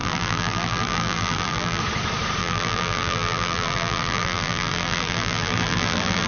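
Off-road 4x4 pickup's engine running steadily at low revs, a fast even pulsing with a faint whine over it, getting slightly louder near the end.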